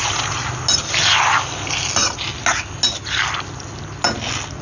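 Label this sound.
stirring pot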